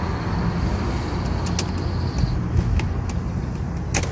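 A few sharp clicks and knocks over a low steady rumble inside a car cabin; the loudest click comes near the end.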